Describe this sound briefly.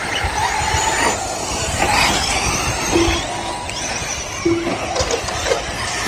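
Radio-controlled truggies racing on a dirt track, their motors whining up and down in pitch as they speed up and slow down.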